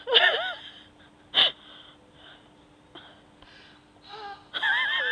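People's wheezy, gasping vocal sounds with wavering cries: one warbling cry about half a second in, a short sharp one about one and a half seconds in, and a longer warbling one near the end, with quieter gaps between. A faint steady hum runs underneath.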